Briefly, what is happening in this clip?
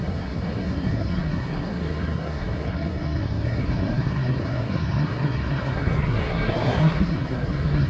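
Miniature ride-on train running slowly toward the platform: a low, steady, engine-like rumble.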